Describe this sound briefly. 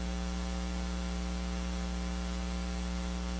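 Steady electrical mains hum with a faint hiss behind it, unchanging throughout.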